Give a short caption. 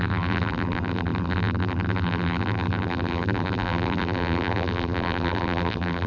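Kubota rice combine harvester's diesel engine running steadily while the machine cuts and threshes standing rice.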